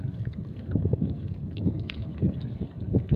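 Wind buffeting the microphone over choppy water lapping and slapping against a small wooden boat's hull, in irregular low gusts and splashes with no engine running.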